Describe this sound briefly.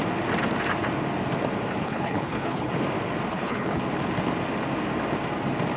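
Semi truck under way, heard from inside the cab: a steady engine drone mixed with tyre hiss on wet pavement.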